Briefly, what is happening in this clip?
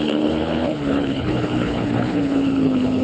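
Yamaha sport quad's single-cylinder four-stroke engine under hard throttle on a motocross track. Its pitch climbs and falls continually, and several times it drops sharply and climbs back as the throttle is chopped and reopened.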